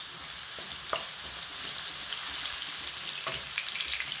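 Chopped onion sizzling in hot oil in a frying pan, the crackle slowly growing louder. A wooden spatula stirs it, knocking against the pan twice.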